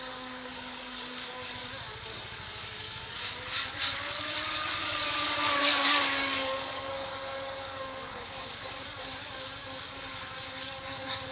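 Homemade RC catamaran's motor whining steadily as the boat speeds across the water. About halfway through it passes close: the whine rises and then falls in pitch, and it peaks with a hiss of spray.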